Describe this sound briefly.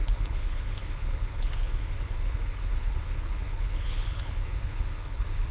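Steady low background hum and rumble in the recording.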